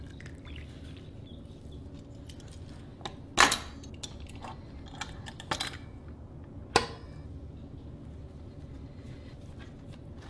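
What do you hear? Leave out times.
Water poured from a glass measuring cup into an upright PVC pipe, filling it to soak wood strips for bending.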